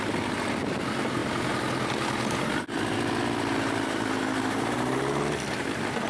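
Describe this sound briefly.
Motorcycle engine heard from a camera mounted on the bike, running steadily.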